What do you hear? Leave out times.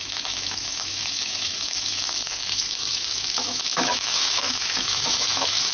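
Sliced onion, garlic, ginger and lemongrass sizzling in hot oil in a wok as they are sautéed, with a wooden spatula stirring and now and then knocking against the pan.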